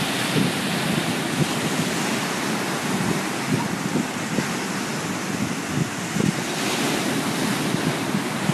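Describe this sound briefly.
Atlantic surf breaking and washing over a flat rock reef shelf.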